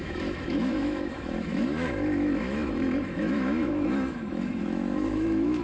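Kawasaki KX250XC four-stroke dirt bike engine revving up and down under hard riding, its pitch rising and falling again and again as the throttle is worked through the gears.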